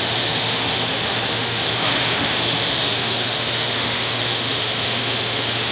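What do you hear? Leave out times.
Toshiba TMD-13 CNC vertical boring mill running with its rotary table turning: a steady machine hum with a hiss over it.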